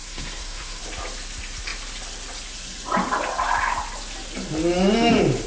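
A man gargling water with his head tipped back, ending in a wobbling, voiced gargle about four and a half seconds in, over a steadily running kitchen tap. He is trying to cool a mouth burnt by very hot pepper.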